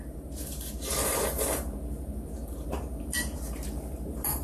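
Eating at a table: chopsticks clicking against bowls and a metal pot a few times, with a short slurp of instant ramen noodles about a second in.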